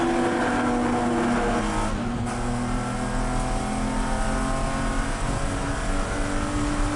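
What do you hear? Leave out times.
Inside the cabin of a BMW Spec E46 race car, its straight-six engine running hard under race load, rising in pitch as it accelerates through the gears.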